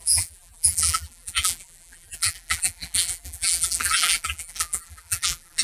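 Scattered light clicks and scrapes of small 3D-printed plastic toy parts being handled, loudest about four seconds in and near the end.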